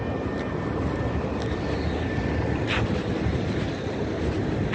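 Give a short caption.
Wind buffeting the microphone.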